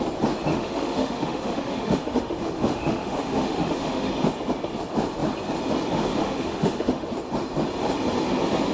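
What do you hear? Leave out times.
Bombardier Traxx locomotive hauling an international passenger train past at speed. A long string of coaches follows, their wheels clicking rapidly over the rail joints.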